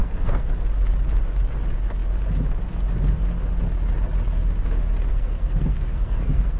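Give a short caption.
A car driving on a rain-soaked expressway: rain hitting the car and the hiss of tyres on the wet road over a steady low road rumble, with many short soft taps throughout.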